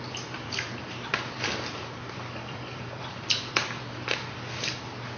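Metal fork and spoon clicking and scraping against a plastic takeout container as food is scooped up: a scattering of short, sharp clicks, several near the start and a cluster in the second half, over a steady low hum.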